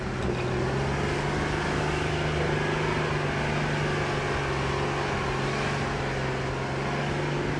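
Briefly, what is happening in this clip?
Jeep Gladiator Rubicon's engine running steadily as it drives a dirt trail.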